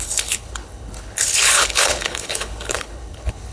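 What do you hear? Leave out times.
Clear plastic wrapping being peeled and torn off a small plant pot by hand, crinkling and tearing in about five short bursts with quiet gaps between.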